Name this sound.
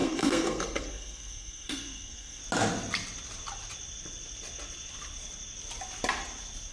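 pots and pans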